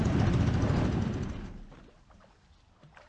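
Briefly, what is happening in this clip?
A 212cc 6.5 hp Honda-clone single-cylinder four-stroke engine driving a homemade jet-boat jet unit runs loud and steady, its tone shifting a few times.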